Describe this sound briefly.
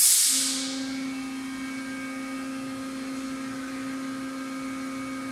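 PET preform injection moulding machine running with a steady hum.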